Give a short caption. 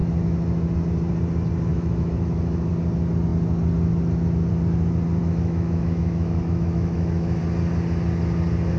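Car ferry's engines running steadily underway: a low, even hum with a fast throb beneath it, over the hiss of water and wind.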